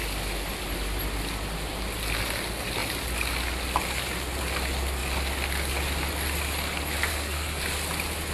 Fuxing Rd., 福興村 - Waterwheel
Waterwheel, Traffic Sound
Hualien County, Taiwan, 28 August 2014, ~08:00